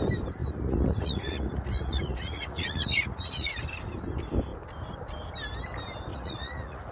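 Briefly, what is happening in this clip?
A feeding flock of gulls calling: many short, high, wavering squeals overlapping one another.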